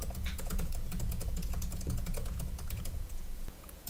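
Typing on a computer keyboard: a fast, even run of keystrokes, about six a second, stopping shortly before the end, over a faint low hum.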